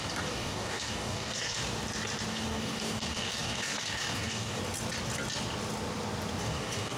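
Northern cardinal nestlings begging as a parent feeds them: an irregular series of short, high-pitched chips and ticks, thickest around the middle.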